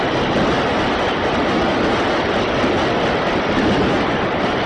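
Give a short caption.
Heavy gunfire in a street battle, very loud. The shots are so dense that they merge into a near-continuous crackle.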